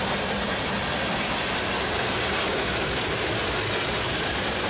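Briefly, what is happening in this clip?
Freight cars (boxcars, a loaded centerbeam lumber flatcar and tank cars) rolling past close by: a loud, steady rumble of steel wheels on rail with fine rapid clicking as the wheels cross rail joints, and faint high ringing tones above it.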